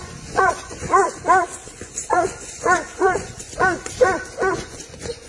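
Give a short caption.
Spanish hound baying while tracking wild boar scent on the leash: about ten short, ringing barks that rise and fall in pitch, many in quick pairs.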